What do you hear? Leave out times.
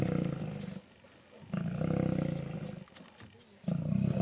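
Male lions roaring and snarling in a fight.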